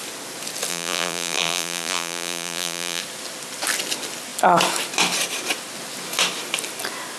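Kitchen knife cutting through the crisp, flaky puff-pastry crust of a baked brie: quiet crackling with a few sharp clicks spread through the cut.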